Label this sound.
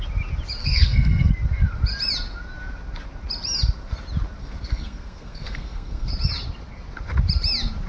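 bird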